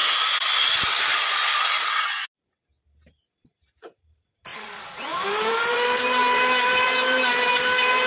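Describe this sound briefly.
Handheld electric circular saw cutting through a thick wooden block.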